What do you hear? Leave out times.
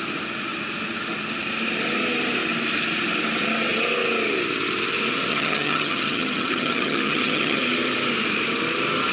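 Opens for a moment on a motorcycle at road speed.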